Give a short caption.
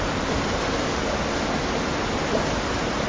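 Steady rain falling, an even wash of sound with a few louder drop hits here and there.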